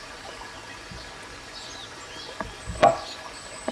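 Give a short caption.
Chef's knife cutting a block of cheddar cheese on a wooden board: scattered light knocks of the blade.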